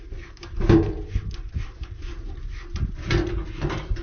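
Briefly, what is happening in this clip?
Plastic drain fittings being worked onto the outlet of a stainless steel sink: repeated small clicks, knocks and rubbing of plastic against metal, with a few louder knocks. A faint low steady tone comes and goes underneath.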